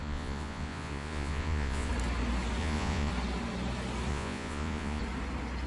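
Steady low rumble of outdoor background noise, such as distant road traffic, with a deep hum that dips briefly about two-thirds of the way through.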